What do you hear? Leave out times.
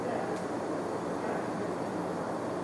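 Fiber laser marking machine running steadily as it marks a black-coated bottle turned on its rotary axis, a continuous even noise with a few faint clicks. Faint voices sit in the background.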